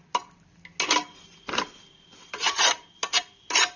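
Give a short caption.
A plastic scoop scraping and knocking through wet sand and cement as the mortar is mixed by hand.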